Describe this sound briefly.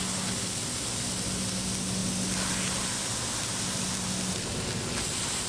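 Burger buns and balls of raw ground beef sizzling steadily on a hot flat-top griddle.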